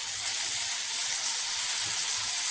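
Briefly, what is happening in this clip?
Chopped tomatoes sizzling in hot oil with browned onions in a non-stick pan.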